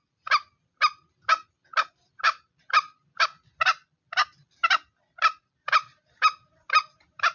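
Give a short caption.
Green junglefowl lure call.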